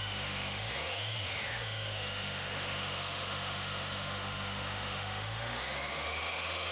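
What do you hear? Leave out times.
BMW K1300S inline-four engine starting up.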